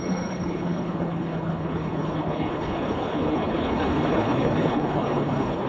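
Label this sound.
traffic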